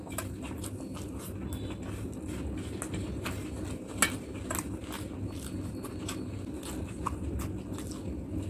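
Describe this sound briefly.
Close-miked chewing and wet mouth sounds of someone eating rice and curry by hand, with many small clicks and the squish of fingers mixing rice on a steel plate.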